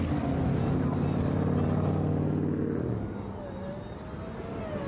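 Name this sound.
car engine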